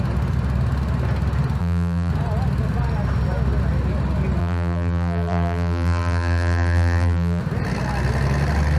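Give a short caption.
Several small tractor engines running steadily, with louder surges now and then, typical of the machines working under load.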